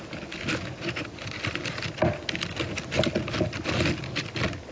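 Crinkly plastic cookie wrapper rustling and crackling in irregular small bursts as a hand rummages in the open package, with one sharp tap about two seconds in.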